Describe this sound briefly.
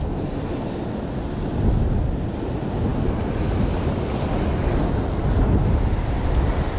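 Rough sea surging and breaking against a rocky shore.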